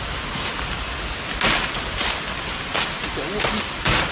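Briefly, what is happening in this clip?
Machetes cutting through undergrowth while clearing brush.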